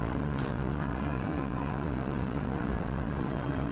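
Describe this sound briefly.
Steady low hum of a JR Kyushu 817 series electric multiple unit standing at the platform just before departure.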